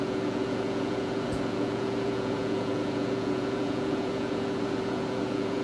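Microwave oven running while it heats food: a steady, unchanging hum.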